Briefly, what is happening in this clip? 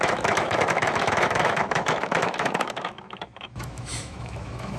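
Dozens of balls rolling down a plastic rain-gutter marble run and onto a perforated-board slope, knocking against each other in a dense, rapid clatter.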